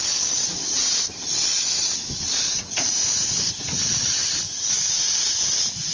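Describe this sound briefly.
Small steam tank locomotive chuffing with repeated exhaust beats as it moves off.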